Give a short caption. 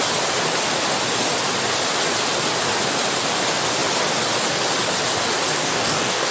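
Steady rushing water, like a stream or small waterfall.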